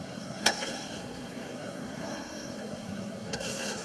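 A utensil strikes a stainless steel wok once, sharply, well under a second in, and the pan rings on with a thin fading tone; near the end comes a quick rattle of utensil scraping against the pan as cooked slipper lobster is lifted out.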